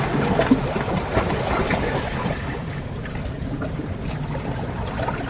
Rocky coast, Small pier, sound of the waves
Zoom H6 +Rode NT4